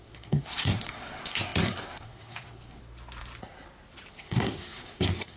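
A bicycle tyre and wheel rim being handled and knocked about as the tyre is fitted onto the rim: several short knocks and thumps, the loudest about one and a half seconds in, with two more near the end.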